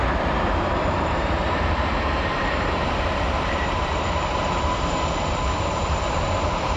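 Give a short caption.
Airbus A319 jet engines at take-off power during the take-off roll.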